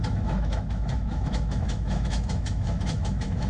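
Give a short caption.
Coal-fired Crown 4-4-0 24-inch-gauge steam locomotive running along the track, heard from its cab: a steady low rumble with rapid clicking throughout.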